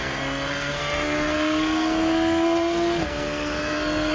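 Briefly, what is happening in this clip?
Radical SR3 race car's engine at high revs, heard onboard. Its pitch climbs.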